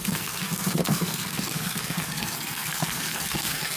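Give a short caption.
Thin stream of water from a garden-hose nozzle splashing steadily into a shallow inflatable paddling pool, with irregular sharper splashes as a small terrier wades and snaps at the stream.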